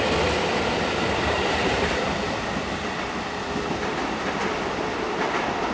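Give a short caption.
JR West 221 series electric multiple unit pulling away and passing, its motors whining upward in pitch as it accelerates, with wheels clicking over rail joints as the cars go by.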